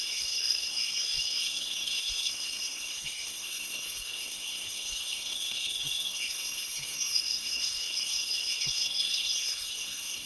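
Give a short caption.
Night-time chorus of calling animals.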